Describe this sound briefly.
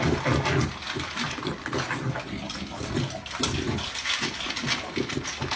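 Puppy eating dry kibble from a metal bowl: rapid, irregular crunching and clicking as it chews and noses through the food.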